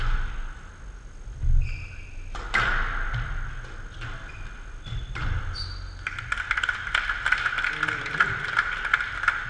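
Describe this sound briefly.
Squash rally.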